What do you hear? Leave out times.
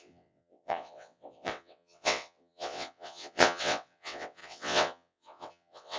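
Plastic wrapping of trading-card packs crinkling and crackling as hands unwrap and handle them, in irregular short bursts.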